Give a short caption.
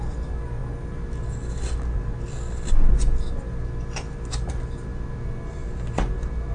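Carving knife slicing shavings off a basswood block: short, irregular snicks and scrapes as the blade cuts through the wood.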